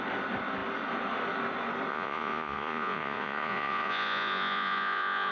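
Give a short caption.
Electric hoist motor of a mini crane running steadily while it lifts a wheelbarrow on chains and lowers it again.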